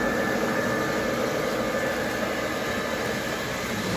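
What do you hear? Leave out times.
G-scale model diesel locomotives pulling a freight train past: a steady mechanical hum that slowly fades as they move away.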